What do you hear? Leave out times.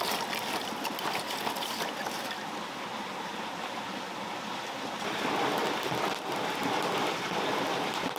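Lumps of charcoal clinking as they are handled.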